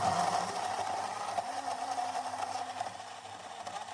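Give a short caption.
A few clicks.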